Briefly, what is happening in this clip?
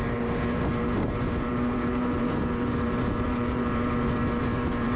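Snowmobile engine running under throttle while the sled travels.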